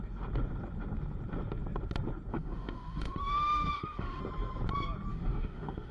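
Historic train running, with a steady low rumble and many irregular sharp clicks. Near the middle, a high ringing tone lasts about two seconds.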